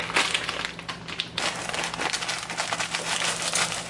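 A plastic bag of frozen corn crinkling as it is opened and handled, then, about one and a half seconds in, frozen kernels pouring in a rapid, continuous clatter into a metal pot of frozen mixed vegetables.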